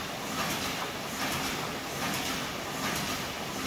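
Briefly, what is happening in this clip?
A 9 oz paper cup forming machine with a hot-air sealing unit running, making a steady, rhythmic mechanical clatter.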